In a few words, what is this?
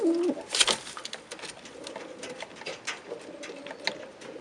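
pigeon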